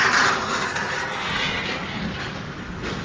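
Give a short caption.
Strong whirlwind (puting beliung) wind rushing and gusting around a car, heard from inside.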